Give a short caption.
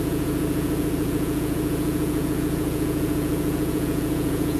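Audi diesel engine idling steadily, heard from inside the cabin as an even hum.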